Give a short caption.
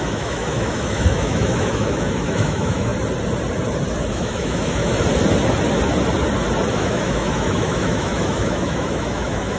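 Small sea waves breaking and washing up a sandy beach.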